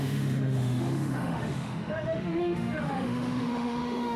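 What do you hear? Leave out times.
Several autocross touring cars' engines revving up and down on a dirt track, the notes of more than one car rising and falling over one another.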